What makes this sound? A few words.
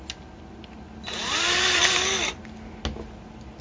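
cordless drill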